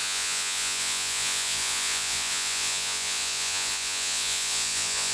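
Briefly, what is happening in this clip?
Wagner PaintReady Station HVLP turbine paint sprayer running steadily. The spray gun gives a strong, even hiss of air and atomised paint over a steady single-note whine from the turbine.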